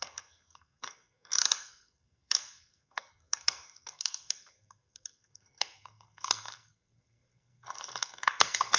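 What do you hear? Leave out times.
Resin scale-model Honda Civic Type R cracking under a bare foot pressing down on it: irregular sharp cracks and snaps.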